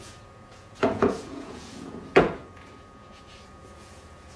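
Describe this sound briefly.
Metal baking tray handled on a wooden table.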